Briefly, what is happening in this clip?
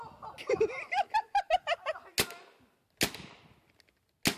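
Paintball marker firing single shots, about nine sharp cracks at irregular intervals. Short voice sounds come between some of the shots.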